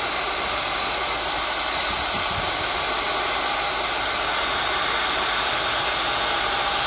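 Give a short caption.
Drill press running steadily, its bit boring holes into a heavy-truck brake lining block.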